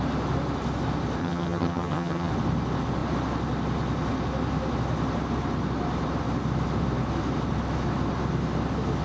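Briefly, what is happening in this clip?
Steady engine drone of a vaporetto water bus heard on board, with voices in the background.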